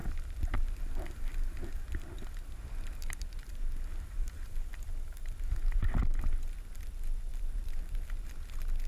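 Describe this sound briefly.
Wind rumbling on the camera's microphone while riding downhill, with the hiss of sliding over snow. There are four louder thumps spread through it.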